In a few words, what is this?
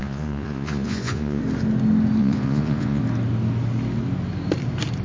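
cat eating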